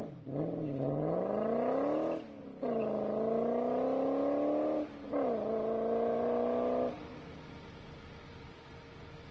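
The 4.9-litre V8 exhaust of a BMW E39 M5 accelerating hard through the gears. The note climbs in pitch with two short breaks for upshifts, then drops away suddenly about six and a half seconds in, leaving a quieter steady road hum.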